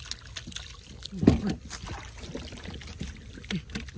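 Irregular water splashing and sloshing as hands and legs work through shallow muddy water, with a louder thump or splash about one and a half seconds in.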